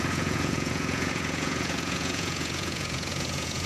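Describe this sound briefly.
Massey Ferguson 1035 tractor's three-cylinder diesel engine running steadily under load, driving a thresher that is threshing mustard. The engine and the thresher's drum blend into one even, continuous machine noise.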